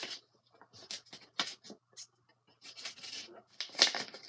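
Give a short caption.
Scissors cutting open a brown paper mailing bag.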